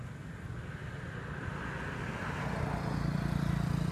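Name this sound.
road traffic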